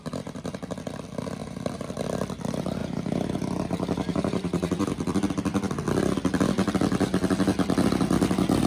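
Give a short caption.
Nitro-burning Top Fuel drag bike engine running steadily on the starting line.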